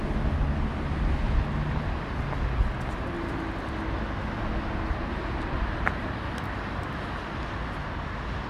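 Street traffic: a motor vehicle's engine runs close by for the first five seconds or so, then eases into a steady city background noise. A single sharp click sounds about six seconds in.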